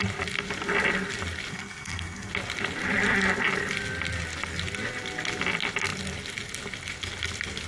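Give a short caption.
Underwater sound picked up by a submerged camera: scattered sharp clicks and crackles over a faint hiss, with a few soft swells.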